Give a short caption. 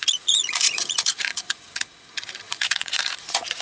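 Metal hand tools and sockets clinking and clattering as they are put away in a rolling tool chest, with many short sharp clicks and knocks throughout.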